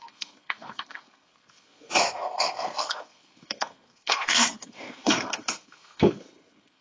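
Fabric pieces being handled and plastic sewing clips snapped onto their edges: several short rustles and clicks with quiet gaps between them.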